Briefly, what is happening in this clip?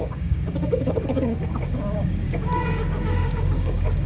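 Domestic chickens clucking on and off in short calls, over a steady low rumble.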